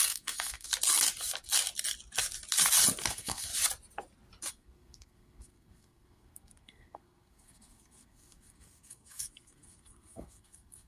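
A Star Wars Unlimited booster pack's wrapper being torn open and crinkled for about four and a half seconds, then only faint light handling sounds.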